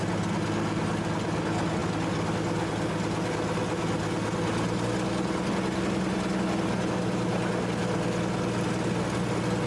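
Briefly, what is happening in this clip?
Pitts biplane's piston engine and propeller running steadily at low ground power, heard close up from the cockpit.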